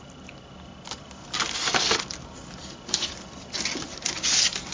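Plastic bagging and cardboard rustling as a hand moves plastic-wrapped CGC graded comic slabs about in a cardboard shipping box, in several short bursts, the longest about one and a half seconds in.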